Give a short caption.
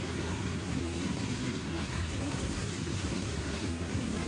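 Freight train of tank cars and covered hoppers rolling past at a steady speed, a loud continuous rumble of wheels on rail with scattered clicks.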